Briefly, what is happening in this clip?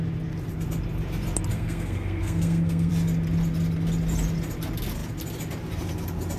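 Mercedes-Benz Citaro C2 Hybrid city bus standing at a stop with its engine idling: a steady low rumble under a steady hum that drops out briefly a few times.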